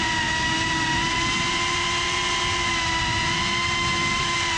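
GePRC Cinelog35 cinewhoop's brushless motors and ducted propellers whining steadily while it hovers and drifts slowly, heard from its onboard GoPro. The pitch wavers only slightly, over a steady rush of prop wash.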